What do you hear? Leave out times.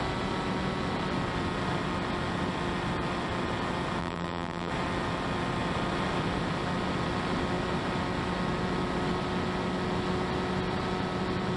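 Electric motor and propeller of an FPV model aircraft running steadily under wind rush, heard from the camera on board.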